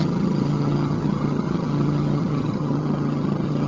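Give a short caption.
Engine of a Vari two-wheel walk-behind tractor running steadily under load as it pulls an AKY 356 tine cultivator through loose soil.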